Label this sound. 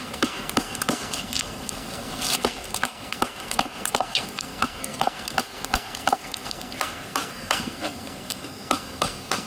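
saw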